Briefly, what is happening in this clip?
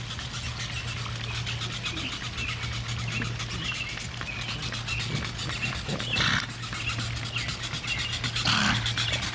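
Miniature horse trotting on asphalt while pulling a light two-wheeled cart.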